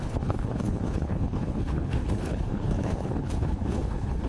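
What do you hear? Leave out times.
Honda motorbike engine pulling away.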